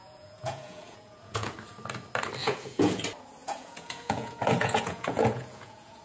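Clicks and knocks of multimeter test leads and probes being handled and set down on a hard bench top, with test-lead plugs pushed into sockets.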